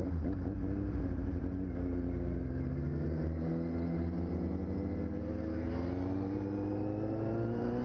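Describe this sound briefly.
Kawasaki Z750 motorcycle engine running under way, mostly at steady revs.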